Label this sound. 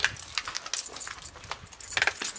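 footsteps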